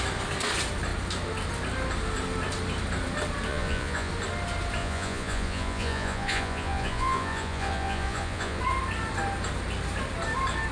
Sec., Heping E. Rd., Da’an Dist. - In the convenience store inside
In the convenience store inside
Zoom H4n+ Soundman OKM II